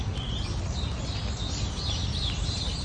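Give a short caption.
Birds chirping and singing over a steady low rumble of outdoor background noise.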